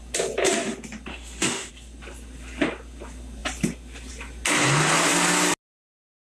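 Knocks and clatter of a plastic blender jar and its lid being handled. About four and a half seconds in, the countertop blender starts beating the eggs and sugar, running loud and steady for about a second before the sound cuts off suddenly.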